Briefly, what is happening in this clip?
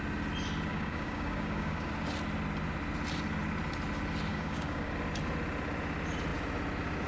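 An engine idling steadily, a constant low hum with an even pulse, with scattered light clicks and crinkles over it.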